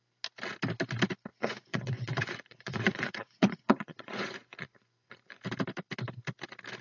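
Fast typing on a computer keyboard: quick runs of keystrokes broken by short pauses.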